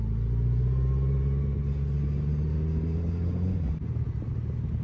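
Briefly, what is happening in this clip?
Suzuki Hayabusa's inline-four engine revving and pulling away, its revs rising and falling several times.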